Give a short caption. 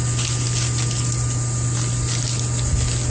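Young nine-banded armadillo rooting in dry leaf litter along a fence.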